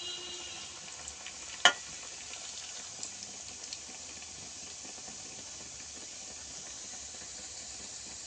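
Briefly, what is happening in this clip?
Coconut-filled puli pitha dumplings frying in hot oil in a pan.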